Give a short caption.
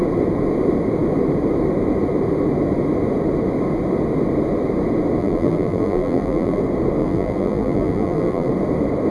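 Mountain stream rushing down a rock cascade in a narrow canyon: a steady, even rush of water.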